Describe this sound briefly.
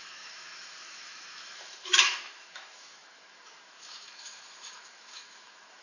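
Soft knocks of a wooden kitchen cabinet being handled.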